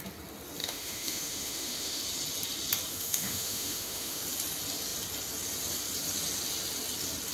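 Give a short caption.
Butter melting and sizzling in a frying pan over a gas flame.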